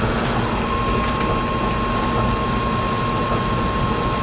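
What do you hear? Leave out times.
Ride noise inside a moving electric commuter train: a steady rumble of wheels on the track, with a few sharp clicks and knocks.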